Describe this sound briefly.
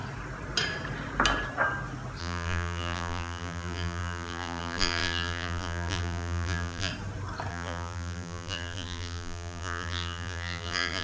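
Metal spoon clinking and scraping against a glass bowl while stirring a thin sauce.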